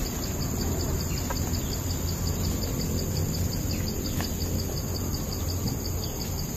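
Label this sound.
insects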